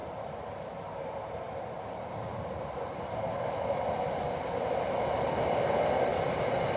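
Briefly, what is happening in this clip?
Hitachi AT-100 electric multiple unit pulling into the station and braking to a stop.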